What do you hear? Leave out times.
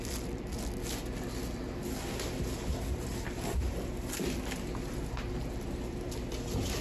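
Rustling and scattered knocks as a cassette deck in a plastic bag is lifted out of a cardboard box packed with packing peanuts.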